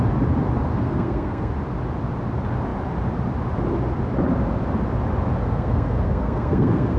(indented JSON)
{
  "title": "Rottenwood Creek Trail, Atlanta, GA, USA - Under The I-75 Overpass",
  "date": "2020-10-01 16:12:00",
  "description": "Cars, trucks, and other vehicles pass over the I-75 overpass that runs over the Rottenwood Creek Trail. The result is a loud clunking sound that moves from side to side.\nRecorded on the uni mics of the Tascam Dr-100mkiii. Minor EQ was done in post to improve clarity.",
  "latitude": "33.88",
  "longitude": "-84.45",
  "altitude": "228",
  "timezone": "America/New_York"
}